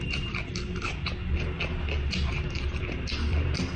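Close-miked chewing of steamed whelk and fresh herbs: irregular crisp clicks and small crunches, with a few sharper clicks in the second half.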